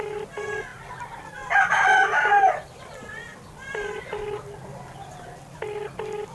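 A phone call tone plays over a speakerphone: a short double beep repeats about every two seconds while the call goes unanswered, and the line turns out busy. About one and a half seconds in, a rooster crows once, the loudest sound, lasting about a second.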